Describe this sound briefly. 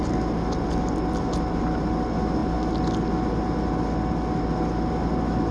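Steady room hum and hiss, with three short clusters of faint clicks from a sleeping dog's mouth smacking, as if chewing.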